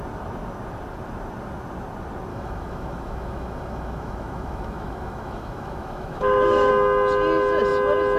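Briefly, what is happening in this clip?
Steady road and engine noise from inside a car driving on a highway.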